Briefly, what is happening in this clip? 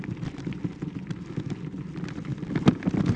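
Rumbling, crackling handling noise from a handheld camera carried while walking.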